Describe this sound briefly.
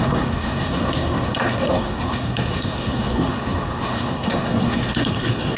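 A few scattered sharp clicks and taps over faint room noise.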